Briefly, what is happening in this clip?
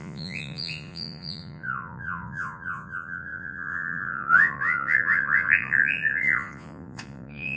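White-rumped shamas calling in courtship: short whistled notes and fast rattling trills, broken by pauses and a few sharp clicks, ending in a loud run of rapidly repeated notes.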